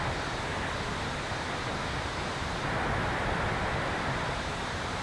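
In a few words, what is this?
wind noise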